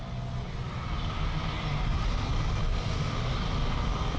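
Off-road motorcycle engines running at low speed and being blipped as riders pick through a tight coned dirt course; the engine noise grows louder about two seconds in.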